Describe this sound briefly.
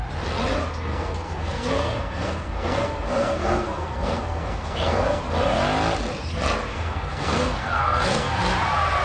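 Sports car drifting in circles: its engine revs up and down again and again over the hiss and squeal of skidding tyres.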